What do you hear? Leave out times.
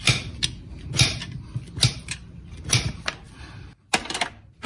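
Hoof knife paring a horse's hoof sole.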